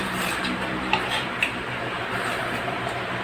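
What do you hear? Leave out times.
Fingers and food tapping and scraping on a plate during a meal eaten by hand, giving a handful of sharp clinks.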